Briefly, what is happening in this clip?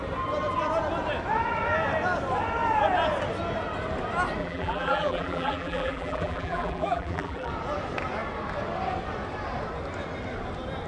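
Hubbub of many voices talking and calling out at once in a crowded sports hall.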